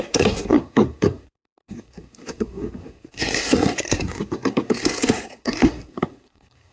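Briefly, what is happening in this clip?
A cat biting and chewing the edge of a cardboard box: irregular crunching and tearing of cardboard in two spells.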